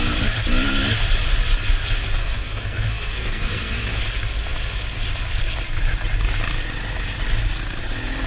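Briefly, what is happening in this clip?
Dirt bike engine running over rough ground, its pitch rising and falling as the throttle opens and closes, with heavy wind rumble on the microphone.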